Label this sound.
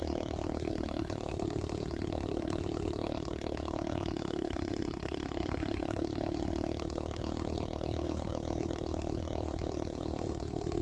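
vehicle engine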